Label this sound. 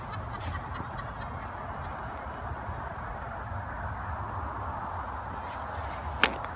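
traffic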